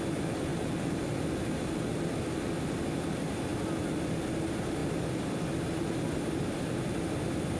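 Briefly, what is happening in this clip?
Jet airliner cabin noise heard from a window seat shortly after takeoff: the steady roar of the engines and rushing air, with a constant low hum underneath.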